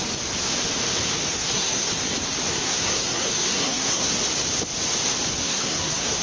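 Pacific Ocean surf breaking over rocks and foaming among the boulders of a rocky shore: a steady rushing wash, with wind noise on the microphone.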